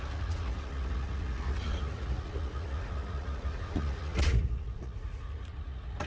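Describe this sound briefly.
A 1997 Ford E-350's 7.3-litre Power Stroke turbo-diesel V8 idling steadily, heard from inside the cab.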